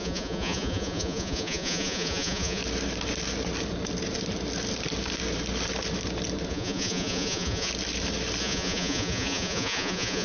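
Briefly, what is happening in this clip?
Hands crumbling and rubbing dry, crumbly pink material flecked with confetti, giving a continuous crinkling, crackling patter of small crunches.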